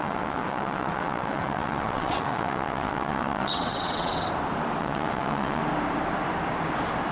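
Spotted towhee singing once: a brief high note, then a trill of just under a second around the middle, over steady background noise.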